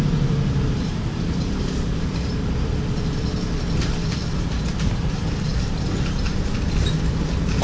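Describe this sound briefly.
Mercedes-Benz city bus driving, heard from inside at the front: a steady engine and road rumble, the engine note rising and falling.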